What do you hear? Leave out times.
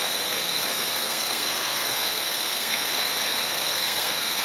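Billet continuous casting machine running: a steady loud hiss and drone of the casting line, with a steady high-pitched tone through it and no breaks or impacts.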